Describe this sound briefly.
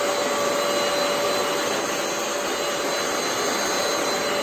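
SwissThomas X4896R cordless stick vacuum's brushless motor spinning up as it is switched on.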